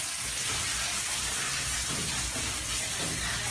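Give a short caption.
Water from a hand-held pistol-grip hose sprayer hissing and splashing onto a wet dog's coat and into a stainless steel grooming tub.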